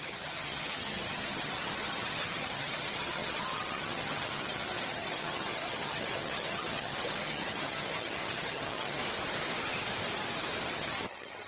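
Hailstorm: a dense, steady roar of hail and heavy rain pouring down. Near the end it cuts abruptly to a quieter, duller roar.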